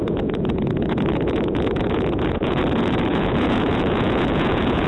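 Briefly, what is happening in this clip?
Loud rushing wind on the microphone of a toboggan speeding down a packed-snow piste, mixed with the sled's runners scraping and jolting over the snow in many short knocks.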